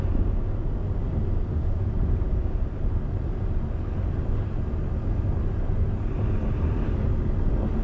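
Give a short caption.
Car driving at a steady pace: a continuous low rumble of engine and road noise.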